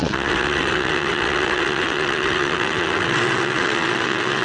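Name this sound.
engine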